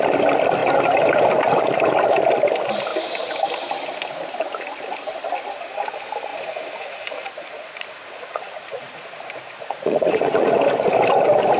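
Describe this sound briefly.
Scuba regulator exhaust.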